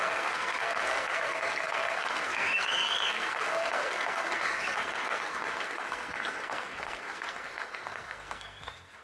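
Large audience applauding and cheering, with a high cry rising in pitch about two seconds in; the applause dies away near the end.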